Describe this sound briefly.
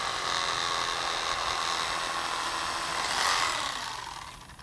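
Electric fillet knife buzzing as it saws through a blue catfish fillet, run in bursts.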